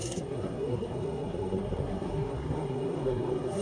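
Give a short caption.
Car driving on a wet road, heard from inside the cabin: a steady rumble of engine and tyre noise.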